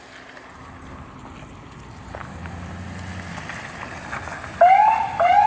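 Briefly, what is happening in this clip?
A vehicle driving along a wet road.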